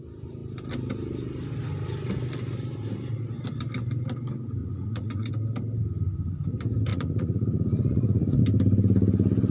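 Sharp metallic clicks and clinks of a wrench working on a car battery's terminal clamp, over the steady running of another vehicle's engine that grows louder toward the end.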